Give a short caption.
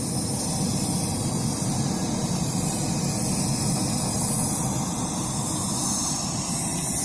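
Test noise (a steady rushing hiss across the whole range) played through the PA loudspeakers while the sound system is being set up at the mixing desk.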